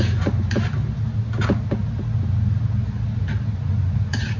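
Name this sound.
chopsticks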